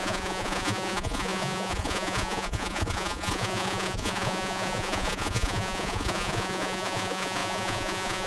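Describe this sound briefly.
Hughes 500-family light helicopter starting up: its Allison 250 turboshaft running with the main and tail rotors turning slowly, a loud steady rush of engine and blade noise.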